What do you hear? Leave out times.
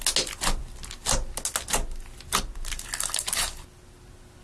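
Glitter slime being stretched, pulled and pressed by hand, giving off runs of many small sticky clicks and pops.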